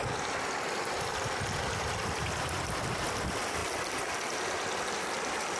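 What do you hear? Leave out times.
Shallow river running over stones in riffles, a steady rush of water.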